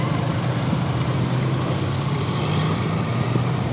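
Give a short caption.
An engine running steadily at an even speed, a low hum that holds without change.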